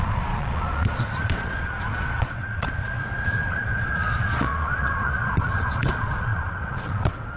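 An emergency-vehicle siren wailing, its pitch sliding slowly up and down, with a quicker warble a little past the middle. About nine sharp thuds of a soccer ball being struck and handled on the turf sound over it; these are the loudest sounds.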